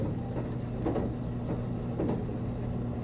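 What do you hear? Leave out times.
A JR Kyushu 783 series electric limited express running at speed, heard from inside the front car: a steady hum under the running rumble.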